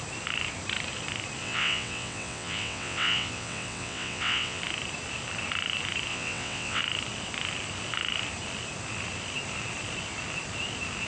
茅埔坑溼地, 南投縣埔里鎮桃米里 - Frogs chirping
Frogs chirping, Insects sounds, The sound of water streams, Wetland
Zoom H2n MS+ XY